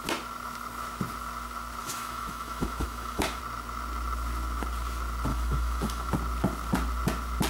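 2-ply toilet paper handled and tugged taut between two hands, giving sharp papery snaps: a few single ones, then a quick run of about five near the end, over a steady background hum.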